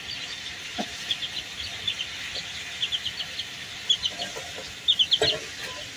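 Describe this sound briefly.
Chickens clucking with short high chirps, with a few light knocks of a metal ladle against a pan.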